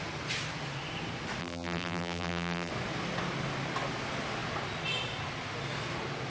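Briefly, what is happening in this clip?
A Toyota minivan's rear hatch being opened and a surfboard slid into the cargo area, over a steady low hum.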